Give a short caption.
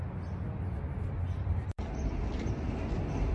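Outdoor ambience.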